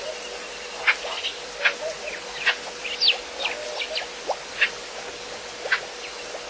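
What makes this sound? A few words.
bird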